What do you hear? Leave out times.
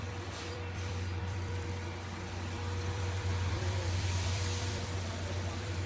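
Steam locomotive C56 160 rolling slowly alongside the platform and drawing up, over a steady low hum.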